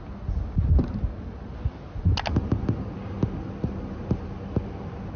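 Scattered light clicks and taps of objects handled on a study table, with a low thump about half a second in and a sharper click about two seconds in.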